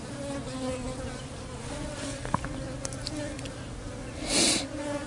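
Flies buzzing faintly around a rhino carcass, their hum wavering and coming and going. A short rushing noise about four and a half seconds in.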